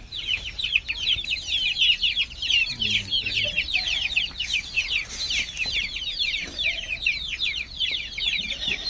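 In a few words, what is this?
birds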